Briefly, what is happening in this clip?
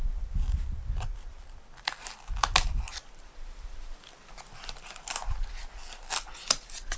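Hands taking apart a broken iPad: irregular clicks, crackles and taps of plastic, metal and glass parts being handled and pried, over a low rumble.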